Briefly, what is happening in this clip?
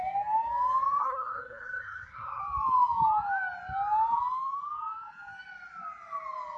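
Fire engine sirens wailing, two of them sweeping up and down out of step, fading as the vehicles drive away.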